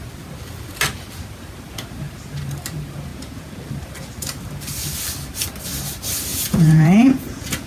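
A cardstock panel being handled and pressed down onto a card base. There is a light tap about a second in, soft paper rustling and rubbing later, and a few faint ticks.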